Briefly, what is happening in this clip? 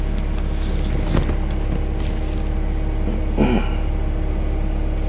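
Excavator diesel engine running steadily.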